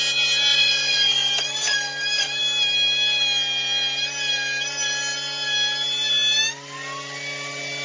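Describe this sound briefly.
Wood router mounted under a router table, running continuously at high speed while a curved wooden piece is fed against its bit.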